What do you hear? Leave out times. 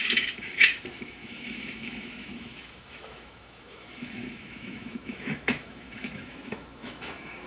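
A soaked goat hide being hand-stitched onto a dried gourd with a needle and dental floss: a few sharp, scratchy strokes as the floss is pulled tight through the hide, with soft handling of the hide and gourd.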